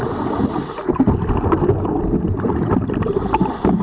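Underwater noise around a diver's camera beneath a boat hull: a dense churning rumble with constant small crackles. Two brief hisses come in, about a quarter second in and again near the end.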